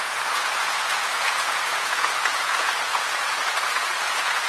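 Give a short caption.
Steady gentle rain falling, a dense even patter.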